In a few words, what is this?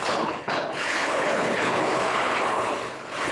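drill and hammer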